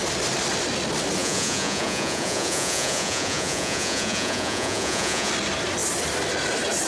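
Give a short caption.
Freight train's boxcars and covered hopper cars rolling past close by: a loud, steady rumble and clatter of steel wheels on the rails, with brief wheel squeals now and then.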